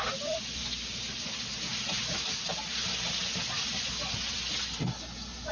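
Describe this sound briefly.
Sausage and vegetables frying with a soft sizzle in a nonstick wok, stirred with a wooden spatula, with a few light scraping clicks.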